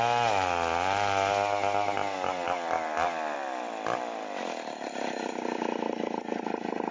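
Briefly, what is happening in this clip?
Two-stroke chainsaw ripping a mountain matoa hardwood log lengthwise.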